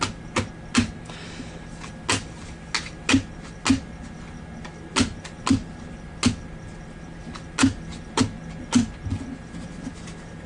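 Trading cards being laid one by one onto stacks on a table: a dozen or so sharp, irregular clicks and taps, one or two a second.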